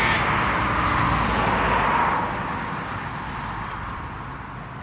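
A passing vehicle: a steady rushing noise that drops in pitch and fades away about two and a half seconds in.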